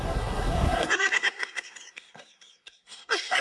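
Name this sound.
laughter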